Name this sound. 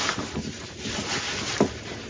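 zipper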